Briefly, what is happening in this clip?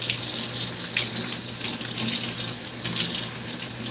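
Kitchen faucet running steadily into a sink.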